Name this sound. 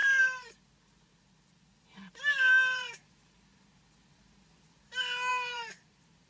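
cat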